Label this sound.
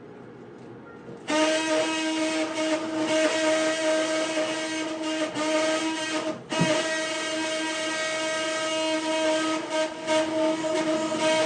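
bone saw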